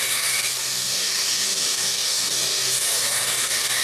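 Belt grinder running with a forged Damascus steel knife blade pressed against the belt: a steady high hiss of steel being ground over the motor's low hum. This is rough grinding of the blade's profile before heat treatment. The grinding hiss eases off about a second in and picks up again near three seconds.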